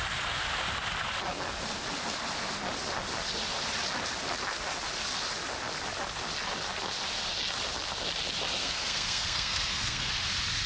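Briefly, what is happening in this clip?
Skis sliding on packed snow with wind rushing over the microphone as the skier moves down the slope.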